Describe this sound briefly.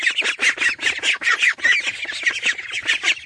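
Eastern spot-billed duck ducklings peeping continuously, many high, short calls overlapping in a busy chorus.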